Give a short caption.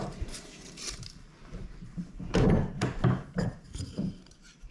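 Small brass finger plane shaving a spruce violin bass bar to thickness.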